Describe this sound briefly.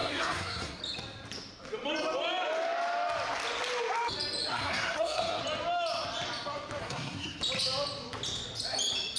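Basketball being dribbled on a hardwood gym floor during a game, with voices of players and spectators throughout, echoing in the large hall.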